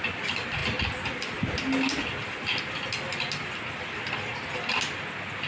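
Scattered light clicks and knocks as a statue-style quartz table clock is gripped and twisted on its figurine base.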